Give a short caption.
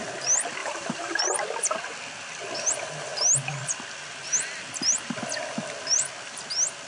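Indo-Pacific bottlenose dolphins whistling underwater.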